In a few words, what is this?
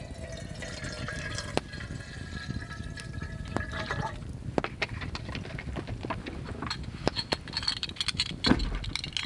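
pouring water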